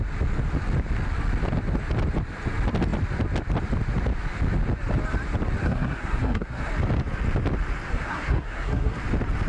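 Wind buffeting the microphone at the open window of a moving vehicle, in loud uneven gusts over the steady rumble of the engine and tyres on the road.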